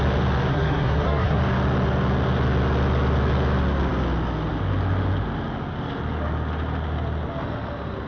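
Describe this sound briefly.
Oliver 1955 tractor engine running steadily at working speed with the stalk chopper.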